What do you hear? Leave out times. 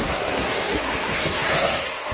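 Shallow sea surf washing and fizzing, with gusty wind buffeting the microphone.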